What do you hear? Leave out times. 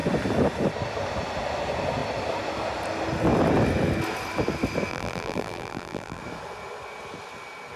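A PKP Intercity Stadler FLIRT electric multiple unit running past.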